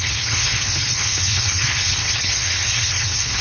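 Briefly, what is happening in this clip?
Steady, unchanging hiss with a low rumble beneath it: constant background noise inside the semi truck's cab.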